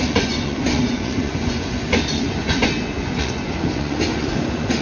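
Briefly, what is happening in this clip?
Long train of air-conditioned passenger coaches rolling past, a steady rumble with frequent sharp clacks as the wheels cross rail joints.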